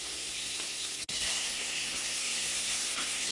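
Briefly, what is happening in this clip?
Scallops sizzling as they sear in a hot cast iron skillet, a steady frying hiss.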